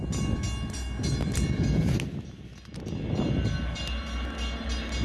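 Rumble of an approaching diesel commuter train led by two EMD locomotives, an F40PH and an F59PH, still some way off. The rumble eases for a moment about halfway through, and scattered sharp clicks sound over it.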